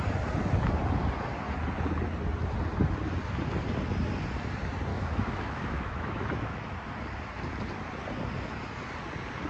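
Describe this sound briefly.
Wind buffeting the microphone over the steady noise of cars and light trucks driving by on the road.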